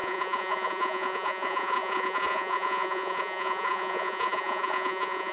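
Aucma 6.5-quart 660 W tilt-head stand mixer running at a steady speed above its slow setting, its motor giving a steady whine as it beats a thick batter.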